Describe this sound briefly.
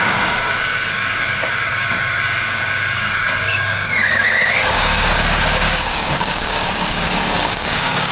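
Wood lathe spinning a square timber blank while a hand-held turning tool roughs it down to a cylinder: a steady hissing scrape of the tool cutting the wood.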